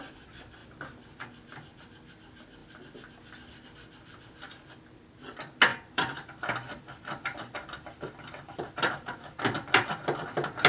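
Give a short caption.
Hand ratchet wrench clicking in fast runs of strokes as the rear exhaust pipe's fasteners are worked loose.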